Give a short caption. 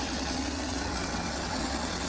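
Caterpillar 980B wheel loader's diesel engine running loud and steady, its pitch rising and falling as the loader raises and works its bucket.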